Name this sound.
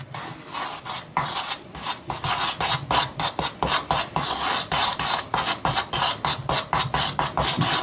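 spoon stirring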